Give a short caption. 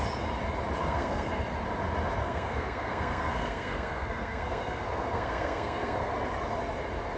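Freight train wagons rolling past close by: a steady rumble and rattle of wheels on rail, with faint high ringing tones from the wheels.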